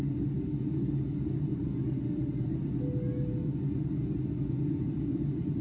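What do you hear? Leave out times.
Steady low rumble of a Boeing 757-300's engines and airflow, heard from inside the economy cabin in flight.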